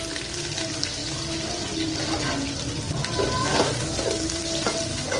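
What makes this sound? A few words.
frying onions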